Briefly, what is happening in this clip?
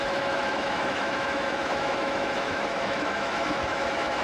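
Southern Pacific EMD GP9 diesel locomotives running at about 25 mph, heard from a vehicle pacing alongside: a steady engine drone over rolling and road noise. Low thumps come now and then, from a flat spot on one locomotive wheel.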